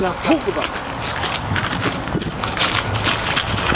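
Several people's feet scuffling and crunching irregularly on a gravel path strewn with leaves as they struggle together, with clothing rustling and a brief voice sound near the start.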